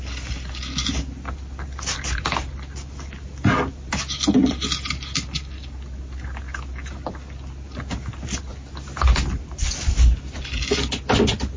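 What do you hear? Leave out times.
A cat eating from a bowl: faint, irregular crunching and clicking of chewing, with a few louder knocks at the bowl.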